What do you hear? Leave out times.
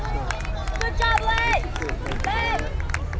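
Outdoor youth soccer game: raised calls and shouts from players and spectators, with a string of short knocks and footfalls of players running on the field over a steady low rumble.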